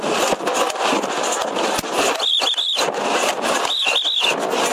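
Loud crowd din full of sharp cracks, with a whistle blown twice in short warbling trills about a second and a half apart.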